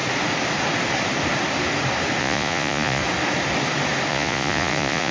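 Steady rushing of a fast-flowing river over rocks and rapids.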